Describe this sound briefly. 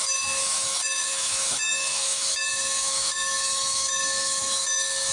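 Norfolk & Western No. 475 steam locomotive venting steam.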